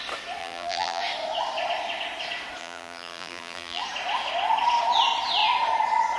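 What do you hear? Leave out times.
Pin-tailed whydah singing, phrase after phrase of quick high down-slurred chirps and buzzy trills.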